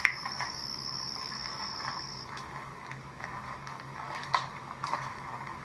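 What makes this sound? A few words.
insect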